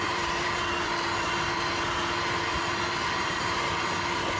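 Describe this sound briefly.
Corded electric heat gun running steadily, a continuous fan whir with a steady hum, blowing hot air onto a plastic jug.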